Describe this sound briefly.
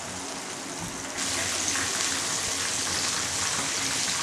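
Flour-coated chicken pieces frying in hot oil in a shallow pan, sizzling steadily.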